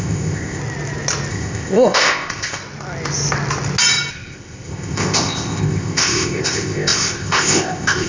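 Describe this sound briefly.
Metal spatulas clicking and scraping on a hot teppanyaki griddle as egg and rice fry and sizzle.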